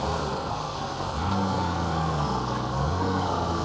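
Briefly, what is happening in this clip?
Jet ski engine revving up and down a few times.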